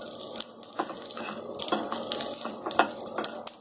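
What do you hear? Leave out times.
Dried salted fish sizzling in hot oil in a frying pan, while a metal fork scrapes and clinks against the pan, turning the pieces over. The clinks come irregularly throughout.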